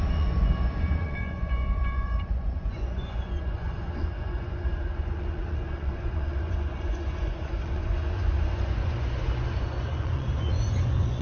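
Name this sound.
freight train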